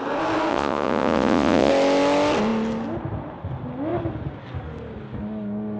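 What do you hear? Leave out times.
Porsche 911 GT3's naturally aspirated flat-six engine revving hard as the car accelerates, its pitch climbing in repeated runs that each drop off suddenly at a gear change or lift.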